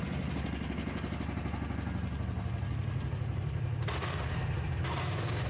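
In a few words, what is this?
small engine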